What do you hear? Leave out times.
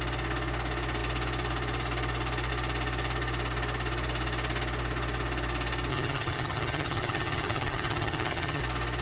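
A home-movie film projector running: an even mechanical drone and hiss that carries on unchanged through the picture's cuts.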